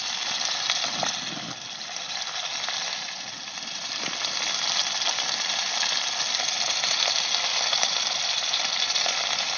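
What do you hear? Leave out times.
Pot of tomato stew simmering and sizzling: a steady hiss with fine crackling that swells and eases a little.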